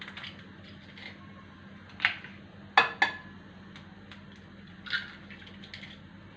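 Eggs being cracked on the rim of a glass mixing bowl: sharp taps, a close pair about two and a half seconds in, each leaving the glass ringing briefly, with lighter clicks of shell in between.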